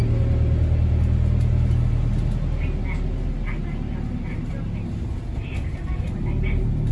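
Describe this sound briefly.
Small route bus's engine and road rumble heard from inside the cabin of the moving bus.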